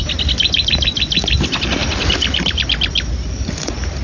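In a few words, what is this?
bird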